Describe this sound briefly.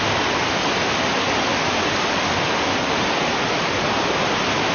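Loud, steady rushing of whitewater rapids in a mountain trout stream, an even roar with no breaks.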